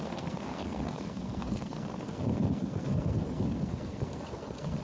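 Heavy rain pouring down, with wind buffeting the microphone and a louder low rumble about two and a half seconds in.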